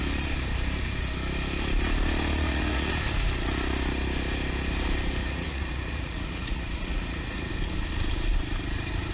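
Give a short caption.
Honda XR250 dirt bike's single-cylinder four-stroke engine running as the bike is ridden along a rough dirt trail on a flat rear tire, with frequent knocks and rattles from the bumps.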